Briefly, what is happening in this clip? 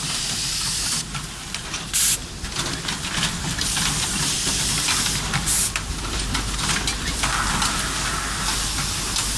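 Automated power-plug assembly line machinery running, with repeated long hissing bursts and scattered sharp clicks and clacks over a steady machine hum.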